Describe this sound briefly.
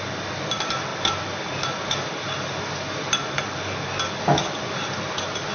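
Metal spoon stirring a milky mixture in a glass bowl.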